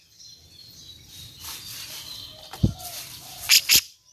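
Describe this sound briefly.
Cucak jenggot (grey-cheeked bulbul) calling: separate sharp, clipped call notes.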